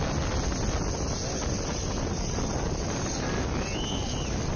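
Heavy wind buffeting on the microphone over the engines of two-stroke motocross bikes revving on the dirt track. The wind is the loudest thing throughout, and a rising and falling engine note comes through about four seconds in.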